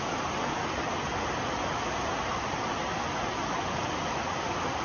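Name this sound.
hiss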